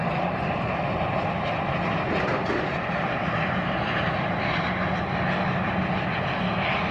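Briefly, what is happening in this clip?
Embraer ERJ-145 regional jet's rear-mounted Rolls-Royce AE 3007 turbofans running as the jet rolls along the runway: a steady, loud jet noise with a low hum underneath.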